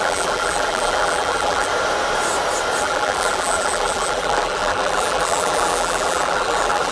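Electric nail drill running steadily with a thin whine, its bit grinding an old manicure off a fingernail, over the even whir of a nail dust-collector fan.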